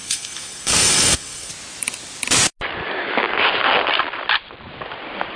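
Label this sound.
rifle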